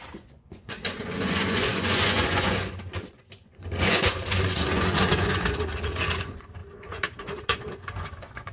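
Steel floor jack rolled across a concrete floor on its casters: a rattling rumble in two pushes of a couple of seconds each, then lighter scattered clicks and knocks as it is set in place.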